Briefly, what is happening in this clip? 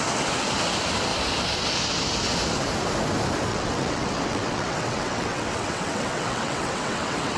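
Ocean surf washing onto a beach.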